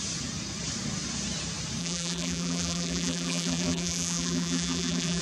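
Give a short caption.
A motor engine hums steadily and grows slowly louder, over a steady hiss of outdoor noise.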